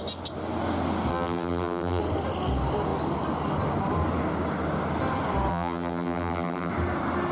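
Highway traffic: trucks, a coach and cars passing on a multi-lane road, a steady noise of tyres and engines with a low rumble underneath.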